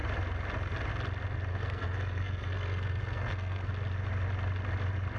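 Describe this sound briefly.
Motorcycle riding at highway speed: a steady low engine drone under wind rush, heard from a camera mounted on the bike.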